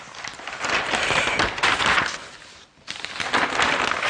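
Newsprint pages rustling and crinkling as a broadsheet newspaper page is turned over, in two bouts of a second or two each.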